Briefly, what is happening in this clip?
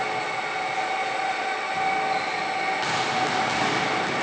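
Steady gym room noise: a continuous hum with a rushing haze, from the large pedestal fans running in the gym.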